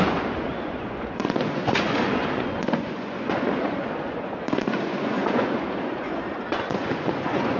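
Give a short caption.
Aerial fireworks display.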